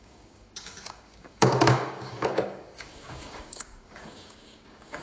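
Light clicks and knocks of TV remote controls being picked up and handled, with a louder thump and rustle about one and a half seconds in.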